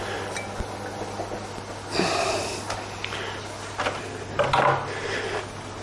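A man breathing and sniffing through his nose close to the microphone, over a steady low electrical hum, with a brief louder rustle about four and a half seconds in.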